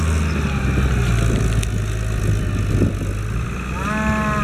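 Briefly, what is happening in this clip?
Case IH 1056 XL's six-cylinder diesel engine working under load, pulling a four-furrow reversible plough through the soil.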